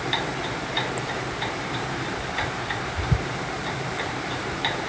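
Herbal decoction heating in a steel saucepan on a gas burner as it comes up to the boil: faint, irregular ticks and pops from small bubbles forming, over a soft steady hiss. A single low knock about three seconds in.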